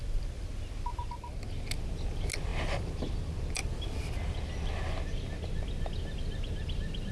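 Low steady rumble with a few sharp clicks and knocks from handling a spinning rod and reel, over a faint even ticking. A short chirping sound comes a little after the start.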